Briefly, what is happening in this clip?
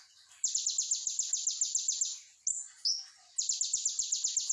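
Caged male kolibri ninja (purple-throated sunbird) singing in rapid bursts.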